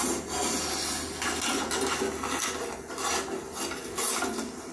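Pages of a piano lesson book being grabbed, flipped and rustled, with scattered rubbing and handling noises in irregular bursts.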